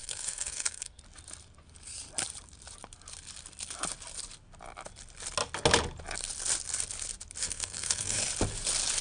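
Clear plastic wrap on a cardboard box being cut with scissors, then torn and pulled off, crinkling and crackling irregularly.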